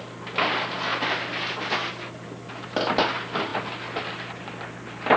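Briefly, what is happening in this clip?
Wrapping paper rustling and crinkling in irregular bursts as a present is wrapped, with a few sharp clicks and knocks from handling.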